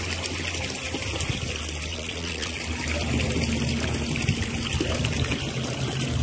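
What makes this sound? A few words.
running water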